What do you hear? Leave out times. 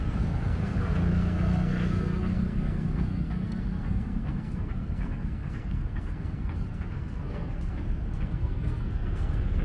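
Road traffic running steadily beside the walkway.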